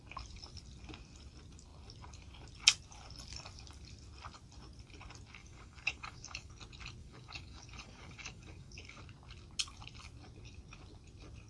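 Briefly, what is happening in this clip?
Close-miked chewing of spicy champon noodle soup.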